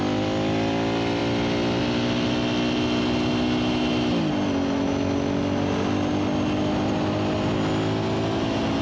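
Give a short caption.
Ducati Sport Classic Paul Smart's air-cooled L-twin engine heard while riding.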